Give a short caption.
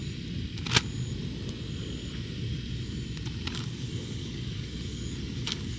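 Pieces of frozen beef tripe being set by hand on a hot lightweight griddle over a portable gas stove.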